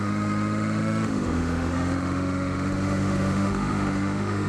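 Yamaha Raptor 700 quad's single-cylinder four-stroke engine running hard at speed. The revs dip briefly about a second in, then hold steady.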